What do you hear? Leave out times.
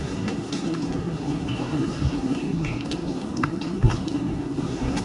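A spatula stirring a wet plantain, fish and egg batter in a stainless steel bowl: soft wet squelching with small irregular clicks and scrapes against the metal, over a steady low hum.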